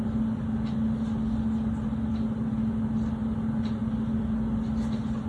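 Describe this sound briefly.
Steady low hum with a constant droning tone over a low rumble, the room's background noise, with a few faint soft ticks scattered through it.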